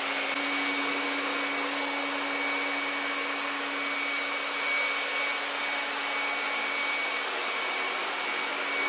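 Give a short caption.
Robot vacuum cleaner spinning up.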